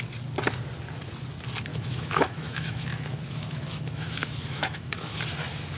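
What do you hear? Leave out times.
Dry pure charcoal texture chunks being crumbled by hand and fingers raking through the loose powder and grit in a plastic tub: scattered soft crunches and crackles over a steady low hum.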